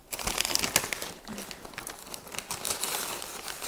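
Gift wrapping paper crinkling and rustling as it is pulled open by hand, with many small crackles.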